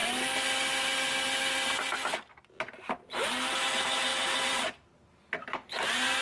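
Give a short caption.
Cordless drill-driver backing screws out of the RC car's plastic body shell.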